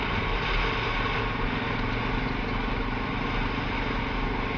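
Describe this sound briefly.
ATV engine running steadily while riding along a gravel road, heard from on board.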